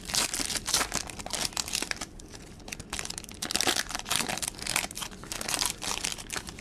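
Foil wrapper of a Topps Finest trading-card pack crinkling and tearing as it is ripped open and peeled back from the cards, in a dense run of crackles.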